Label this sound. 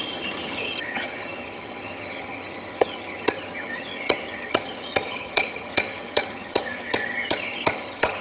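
knife on wood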